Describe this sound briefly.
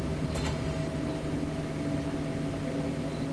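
Electric train heard from inside the driver's cab: a steady running hum and rumble with whining tones from the traction equipment that slowly drop in pitch as the train slows, with a few faint clicks.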